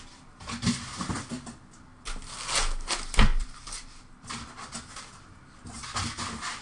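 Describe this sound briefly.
Cardboard shipping box being handled and unpacked: cardboard and foam packing rubbing and scraping, with irregular knocks and thumps.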